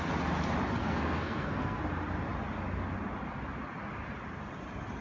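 A motor vehicle engine running with a steady low hum and a hiss of outdoor noise, both fading over the first few seconds.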